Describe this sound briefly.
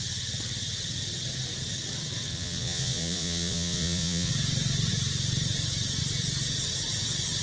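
A steady, high-pitched insect drone.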